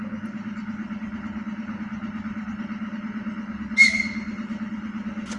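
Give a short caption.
Ten-car ER9M electric multiple unit approaching and passing.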